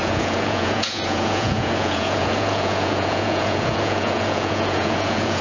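Roll ice cream machine humming steadily as its refrigeration unit chills the steel plate, while a metal spatula scrapes and mixes fruit-and-milk mixture on the frozen plate. One sharp clack about half a second in.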